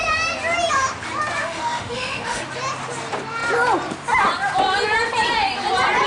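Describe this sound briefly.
Young children's voices chattering and calling out as they play together.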